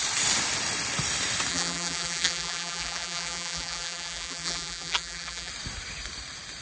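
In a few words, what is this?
grilling fish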